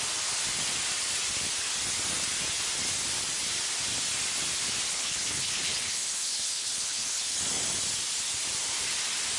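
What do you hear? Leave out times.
Vapor blast gun spraying a water-and-abrasive slurry onto a metal table, a loud, steady hiss.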